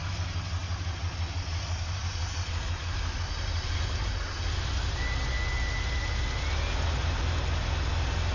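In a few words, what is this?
truck engine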